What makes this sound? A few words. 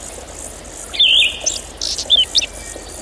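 songbird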